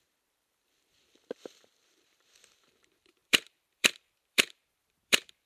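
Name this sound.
airsoft gun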